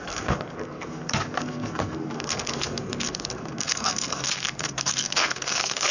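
Clear plastic trading-card pack wrapper crinkling and tearing as it is opened by hand, in quick sharp crackles that get denser about halfway through.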